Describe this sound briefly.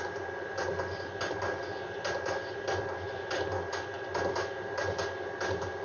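An electric mixer running steadily as it beats cake batter, with quick rasping strokes of a lemon being zested by hand on a zester.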